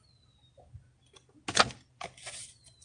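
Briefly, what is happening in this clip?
Stiff paper inserts of a CD package being handled.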